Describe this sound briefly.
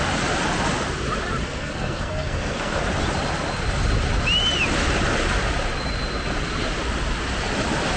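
Sea waves washing onto a beach, with wind buffeting the microphone.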